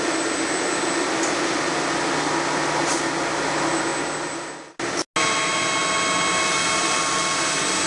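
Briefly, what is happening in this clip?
Fryer ET-21 CNC lathe drilling a part held in its spindle: a steady, loud machining noise of the running spindle and the drill cutting.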